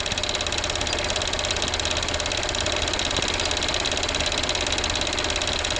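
A film camera or projector mechanism running: a faint, rapid, even ticking clatter of the film being advanced frame by frame.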